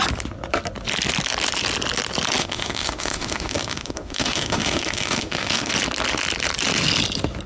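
Crinkling and rustling of a clear plastic bag and a small cardboard box as a die-cast toy car is unpacked from them. There is a sharp click about half a second in, and the crinkling is busiest from about a second in until near the end.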